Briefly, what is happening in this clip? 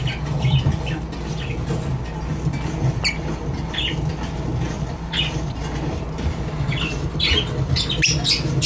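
Rosy-faced lovebird chirping.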